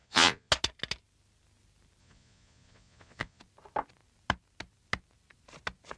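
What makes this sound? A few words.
sound effects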